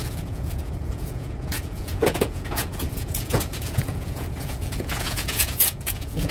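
Scattered knocks and scrapes of a mortar bucket being carried and handled on a tiling job, the sharpest knock near the end as the bucket is set down on the mortar bed, over a steady low hum.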